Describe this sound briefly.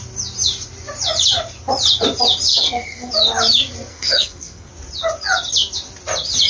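Juvenile peafowl peeping: rapid, high, downward-sliding chirps repeat all through.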